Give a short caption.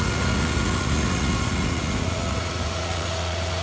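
John Deere 1023E compact tractor's three-cylinder diesel engine running steadily while its 47-inch front snowblower throws wet snow.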